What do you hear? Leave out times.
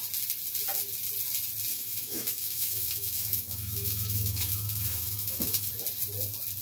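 Buttered French toast sizzling in a nonstick frying pan, a steady hiss with a few light clicks of a spatula against the pan.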